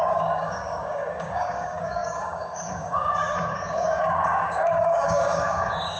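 Basketball game sounds in a gymnasium: a ball bouncing on the hardwood and short squeaks, most likely sneakers, some sliding in pitch, the loudest about four and a half seconds in, all echoing in the hall.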